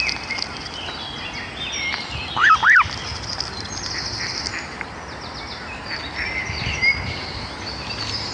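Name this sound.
goose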